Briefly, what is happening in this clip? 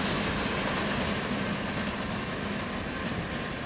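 Freight train cars rolling past close by: a steady rumble of steel wheels on rail with clickety-clack over the rail joints.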